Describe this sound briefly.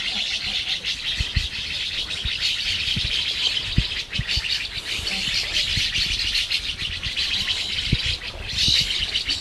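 Many small birds chirping densely and without a break, with a low rumble underneath.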